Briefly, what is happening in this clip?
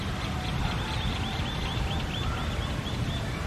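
Birds calling in a garden over a steady low rumble.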